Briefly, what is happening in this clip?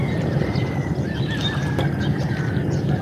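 Small waves lapping and washing over a rocky, pebbly shore in a steady low wash with a few small clicks. Birds call faintly over it with thin, wavering whistles.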